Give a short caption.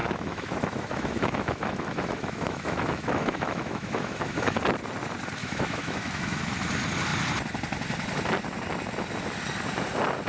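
CH-47 Chinook tandem-rotor helicopter hovering close by, its rotors beating and turbines whining steadily as it climbs to lift an underslung artillery piece off the ground.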